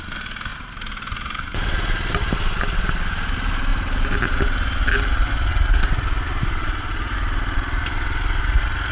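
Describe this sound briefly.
Modified riding mower engines running and revving under load, mixed with people's voices.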